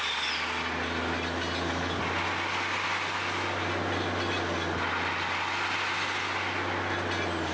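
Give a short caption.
Truck-mounted borewell drilling rig at work.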